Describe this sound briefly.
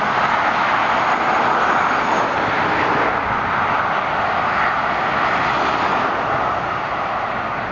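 Continuous motorway traffic passing below: tyre roar and engine noise from lorries and cars on a dual carriageway, rising and falling gently as vehicles go by.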